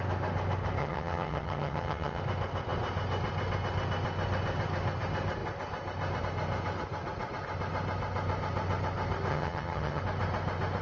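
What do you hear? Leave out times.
Heavy construction machinery's diesel engine running steadily and loudly, with a fine even beat.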